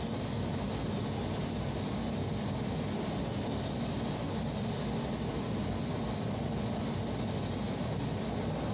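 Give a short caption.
Steady rushing noise of a paint spray booth's ventilation fans and airflow, with the hiss of a compressed-air spray gun spraying paint onto car panels.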